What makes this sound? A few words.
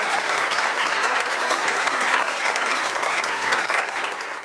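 applause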